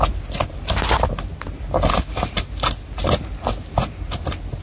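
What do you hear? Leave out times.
A freshly caught small fish flapping on the line, its body slapping against the grass and the angler's hands in quick irregular slaps, with grass rustling.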